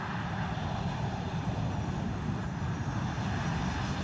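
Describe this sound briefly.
Boeing 737's CFM56 turbofan engines running as the jet taxis: a steady rumble and hiss with a faint high whine.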